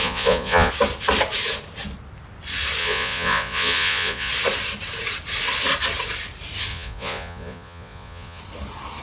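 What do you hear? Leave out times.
Scouring sponge and cloth scrubbing the inside of an oven in irregular runs of back-and-forth strokes, with short pauses between runs.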